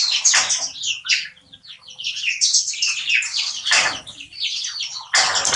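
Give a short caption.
Small birds chirping in quick, repeated short notes all through, with brief rustles of wet wipes and diaper now and then.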